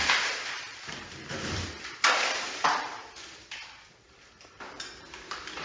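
Scraping and rustling as a cut-out square of water-damaged ceiling drywall is pulled free and handled, with two sharp knocks a little over one and a half and about two and a half seconds in.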